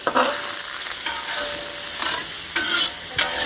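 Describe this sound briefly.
Metal spatula stirring and scraping around a wok of sautéed chili, shallot and garlic with water just added, over a steady sizzle.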